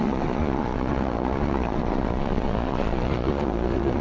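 A steady low rumble under an even hiss of outdoor noise, with no distinct events.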